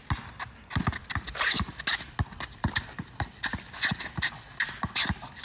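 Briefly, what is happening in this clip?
A basketball being dribbled on an outdoor asphalt court.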